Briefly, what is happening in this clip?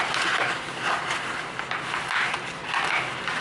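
Sheet of origami paper being folded and creased by hand: irregular crisp rustles and crackles, with sharper snaps as folds are pressed down, some of them in quick clusters.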